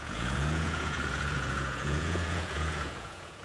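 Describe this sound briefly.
Land Rover Discovery Td5's five-cylinder turbodiesel engine revving hard in repeated throttle bursts, rising and falling again and again under load on large mud tyres.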